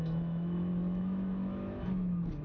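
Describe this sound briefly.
Mazdaspeed 3's turbocharged 2.3-litre four-cylinder under a hard pull, heard from inside the cabin.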